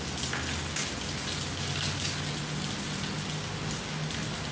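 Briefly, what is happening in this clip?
Salmon steak frying in oil in a cast iron skillet: a steady sizzle with many small pops and crackles of spattering fat.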